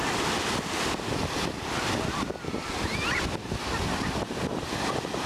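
Sea surf breaking and washing up a sandy shore, a steady dense rush of foaming water, with wind buffeting the microphone in a low rumble.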